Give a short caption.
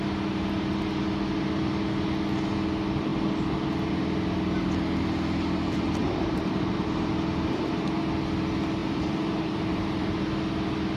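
Sydney Trains electric suburban train running, heard from inside its rear cab: a steady hum of several tones from motors and equipment over the rumble of the wheels on the track.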